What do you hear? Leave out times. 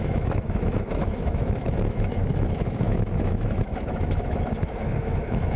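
Off-road vehicle driving along a dirt road, heard from a camera on its hood: a steady, loud low rumble of engine and tyres on dirt that runs on without a break.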